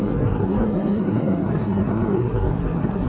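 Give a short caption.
Tuned car's engine heard from inside the cabin.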